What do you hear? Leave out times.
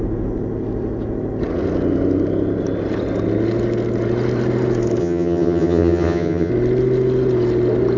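Heng Long M41A3 Bulldog 1/16-scale RC tank driving, with a steady electric whine.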